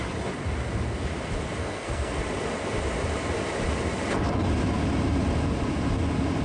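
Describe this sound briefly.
AMANO inverter dust collector with HEPA filter running at 60 Hz, its fan drawing air through the intake with a steady rushing hum while a hand partly covers the intake port.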